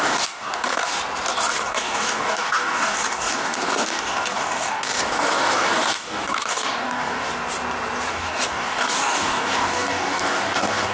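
Skateboard rolling over rough, patched concrete, a steady grinding of the wheels. It is broken several times by sharp clacks and slaps as the board is popped and landed in flatground tricks.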